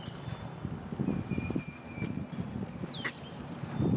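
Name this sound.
footsteps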